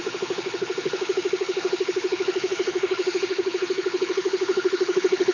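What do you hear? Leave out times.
Air compressor running with a steady, fast-pulsing hum, supplying a gravity-feed paint spray gun that hisses as it sprays.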